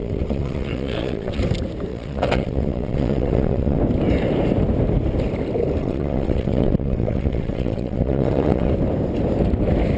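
Wind rumbling on the microphone and water washing against a kayak as it is paddled out through choppy water, with a single sharp knock about two and a half seconds in.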